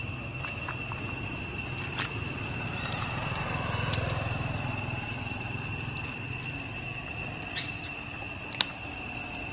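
Low rumble of a vehicle passing on the road, swelling about three and a half seconds in and fading, under a steady high-pitched whine. A short high squeal comes about seven and a half seconds in, and a sharp click a second later.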